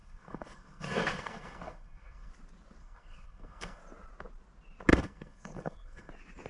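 A snow shovel scraping through snow about half a second in, then footsteps crunching in snow. One sharp knock, the loudest sound, comes about four and a half seconds in.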